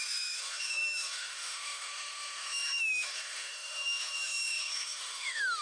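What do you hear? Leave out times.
Scattered light knocks and clicks of wooden parts being handled.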